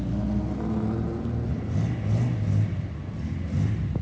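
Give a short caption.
Classic sports cars driving slowly past: a Toyota 2000GT's engine running as it rolls by.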